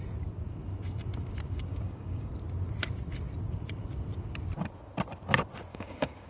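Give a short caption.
Plastic footwell trim cover under a Mercedes E320 dashboard being handled and fitted into place.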